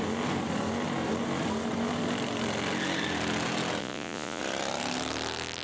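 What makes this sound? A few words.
motorcycle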